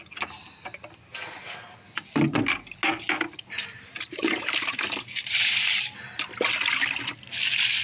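Water being poured onto potted plants and splashing on the concrete floor, in two longer gushes in the second half. A few knocks and clatters come about two seconds in.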